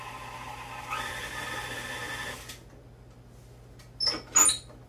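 KitchenAid stand mixer running as it mixes cookie dough. About a second in it steps up in speed and loudness, then shuts off about halfway through. Near the end come a few sharp, ringing metal clinks as the metal mixing bowl is handled.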